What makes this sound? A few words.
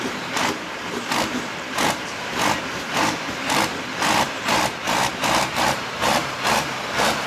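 tractor engine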